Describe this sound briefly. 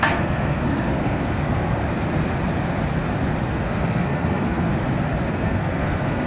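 Niagara Falls heard from the brink: a steady heavy rush of falling water and churning water below.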